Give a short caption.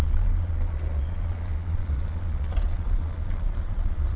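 Steady low engine rumble of boats at a ferry harbour, with outdoor traffic-like hum.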